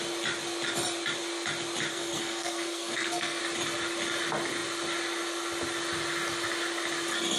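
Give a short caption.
Electric hand mixer running steadily, its beaters whipping egg whites in a bowl, with frequent small knocks as the beaters touch the bowl.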